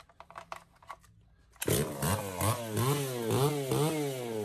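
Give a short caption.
Freshly rebuilt 1992 Tanaka ECS-3301B two-stroke chainsaw engine on its test run.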